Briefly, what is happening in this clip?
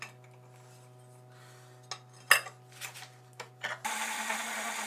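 A hole cutter turning in a machine spindle cuts through a steel bar under coolant, in two stretches with quieter pauses and a few clicks between.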